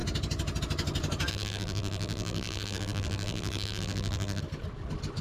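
Motorboat engine running steadily with a fast, even firing beat, easing off near the end.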